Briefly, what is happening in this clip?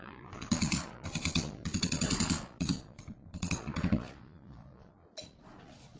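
Rapid light tapping and clicking of a metal punch worked against an inlay in the slot on top of an axe eye.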